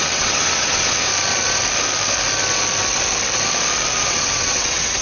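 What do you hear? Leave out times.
Typical GC6-28-1 industrial high-speed lockstitch sewing machine running steadily with no upper thread while its bobbin winder fills a bobbin. It makes a constant high whine over a hum.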